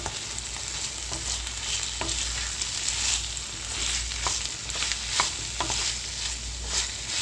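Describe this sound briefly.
Sliced ivy gourd frying in oil in a kadai, a steady sizzle, while a wooden spatula stirs it through onion and tomato, with irregular scrapes and taps of the spatula against the pan.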